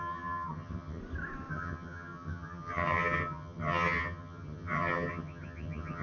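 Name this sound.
crow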